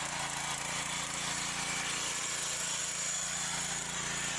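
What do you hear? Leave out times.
Mini power tiller's small engine running steadily under load as its rotary tines churn dry, loose soil.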